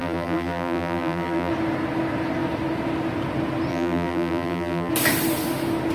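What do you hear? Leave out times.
WIM TA501i MIG/MAG welding machine switched on and running idle: a steady hum and cooling-fan drone with a steady tone.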